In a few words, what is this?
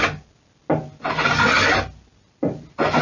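hand plane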